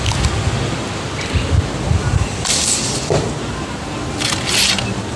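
Arrow shot from a traditional bow: a sharp snap of the string about two and a half seconds in, a short whoosh, then a knock under a second later as the arrow strikes. A softer whoosh follows near the end, over light wind rumble.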